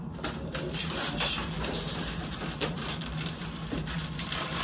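Paper wrapper of a sterile glove packet rustling and crinkling in irregular crackles as it is handled and unfolded.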